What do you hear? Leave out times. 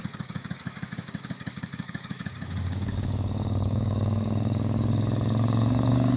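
Moto Guzzi V50's air-cooled 90-degree V-twin idling with an even, pulsing beat.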